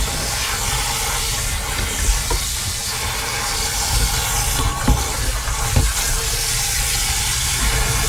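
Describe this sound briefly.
Garden-hose spray nozzle jetting water into a motorhome's waste water tank, a loud, steady rushing spray as the grimy tank is rinsed out.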